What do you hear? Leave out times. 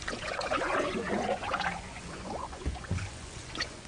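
Canoe paddling: a wooden paddle dipping and pulling through calm lake water in irregular strokes, with soft splashes and drips.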